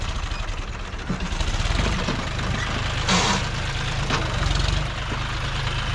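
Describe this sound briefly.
John Deere 5050D tractor's three-cylinder diesel engine working under heavy load as it pulls a loaded soil trolley up a dirt slope.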